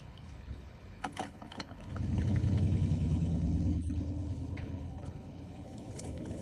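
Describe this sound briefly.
A few sharp clicks and knocks from handling the camper van's door and keys.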